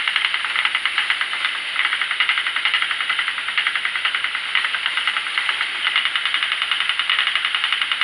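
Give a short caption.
Schacht Sidekick spinning wheel running while chain plying yarn: a fast, even ticking whir from the turning flyer and wheel.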